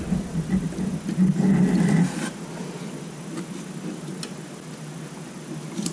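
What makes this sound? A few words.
welding wire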